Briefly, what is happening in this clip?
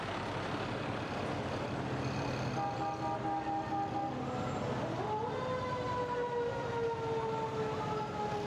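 Fire engine sirens wailing: a long siren tone that slowly falls in pitch.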